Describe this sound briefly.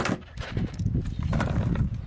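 Skateboard rolling over concrete paving slabs, with a low rumble and irregular clacks and knocks as the wheels cross the joints.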